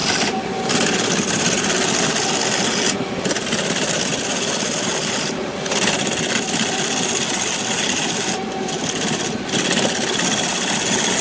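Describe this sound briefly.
Turning tool cutting into a spinning segmented wooden blank on a wood lathe: a steady scraping hiss of the cut.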